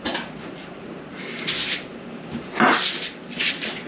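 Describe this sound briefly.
Kitchen handling sounds as floured steak pieces are moved between a plate, a baking dish and a cutting board: four sharp knocks of dishes and board on the counter, with softer rustling and brushing between them.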